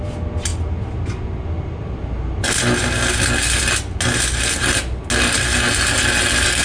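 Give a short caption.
Stick (arc) welding on a steel porthole frame: a few short crackles as the arc is struck.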